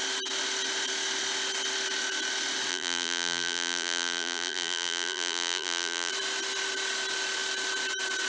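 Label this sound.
belt sander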